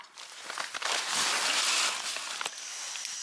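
Canister-top gas stove being worked: a rush of hissing noise swells and eases over a couple of seconds, then a sharp click near the end, with a steadier burner noise carrying on.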